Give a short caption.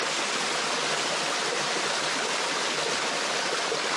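Shallow stream running over rocks, a steady rushing.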